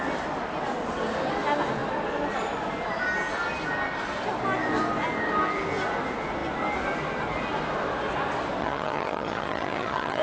general ambient of Shangai train station